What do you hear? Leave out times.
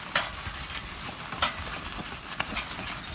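Team of three draft horses pulling a horse-drawn riding plow: hooves thudding on soft ground, with irregular clinks and knocks from the harness and plow.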